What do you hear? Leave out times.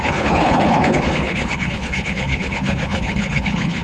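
Mawa, areca nut and tobacco with slaked lime, being rubbed hard between the palms to mix it.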